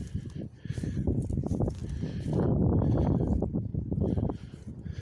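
Strong gusting wind buffeting the microphone, a low rumble that rises and falls and is heaviest a little past the middle.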